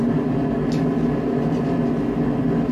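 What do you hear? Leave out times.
Steady mechanical hum of a running appliance.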